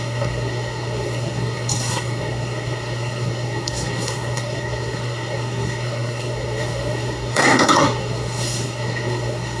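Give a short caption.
Wooden spoon stirring thick milky soup in a metal pot.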